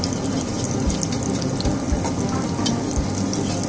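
Potato pancakes sizzling in shallow vegetable oil in a frying pan: a steady hiss with frequent small crackles and pops.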